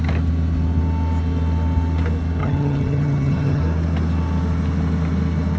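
Hitachi mini excavator's diesel engine running steadily while the hydraulic arm digs and dumps soil.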